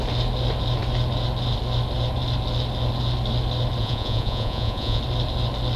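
Steady low hum with a band of hiss above it, unchanging throughout.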